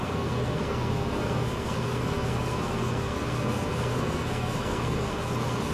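Steady workshop noise: a constant hiss with a low hum that throbs about twice a second.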